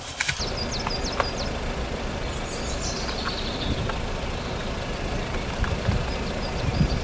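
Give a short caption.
Outdoor ambience.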